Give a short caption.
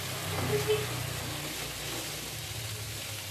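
Food frying in oil in a wok with a steady sizzle, and a metal spatula clicking and scraping against the wok now and then as it is stirred.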